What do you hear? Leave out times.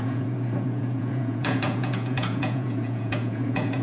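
A metal utensil scraping and clinking against a pan and plate in irregular bursts as cooked eggs are lifted out and served.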